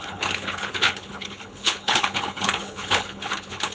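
Large sheets of printed paper rustling and crackling in irregular bursts as they are handled and shuffled, over a steady low machine hum.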